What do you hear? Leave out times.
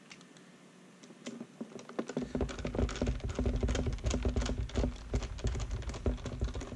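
Small screwdriver driving a screw into the plastic case of a Turnigy i6 RC transmitter, with the case handled on the bench.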